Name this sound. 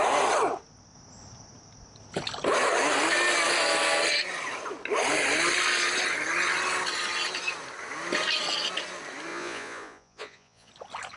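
chainsaw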